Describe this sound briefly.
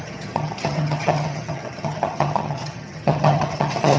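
Hands patting and pressing ragi (finger millet) dough flat on an oiled plastic sheet.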